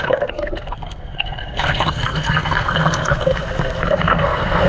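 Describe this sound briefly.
Waves breaking and washing over a camera at the waterline: irregular loud splashes and sloshing surges as each wave rushes in and swirls around it, over a steady wash of surf.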